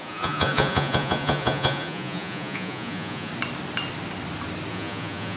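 Wooden spoon clinking against a glass mixing bowl while flour dough is stirred: a quick run of about ten ringing clinks in the first two seconds, then a few faint taps.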